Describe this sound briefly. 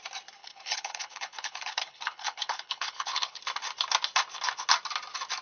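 Thin plastic soda bottle crackling and crinkling in rapid, irregular clicks as it is being cut apart by hand.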